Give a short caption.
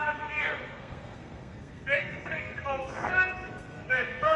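A man speaking continuously in short phrases with brief pauses, over steady low background noise.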